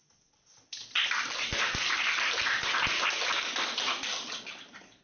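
Audience applauding for about four and a half seconds, starting about a second in and stopping just before the end, with a few low thumps partway through.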